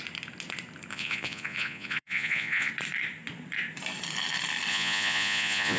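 Mustard seeds crackling and popping in hot coconut oil in a small tempering pan. About four seconds in, a steady sizzle starts as the hot tempering is poured into the buttermilk curry.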